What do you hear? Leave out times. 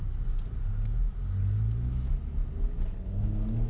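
Honda Civic engine and aftermarket large-bore "fart cannon" exhaust accelerating, heard from inside the cabin.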